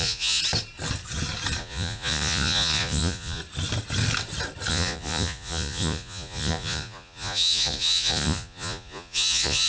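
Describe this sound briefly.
Antweight combat robot driving in stop-start spurts on a wooden board: its small drive motors whir while its plastic body scrapes and rasps on the wood.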